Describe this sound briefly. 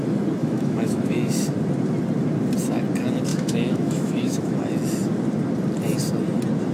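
Steady airliner cabin noise, an even rumble from the aircraft's engines and air system, with faint voices of people talking here and there.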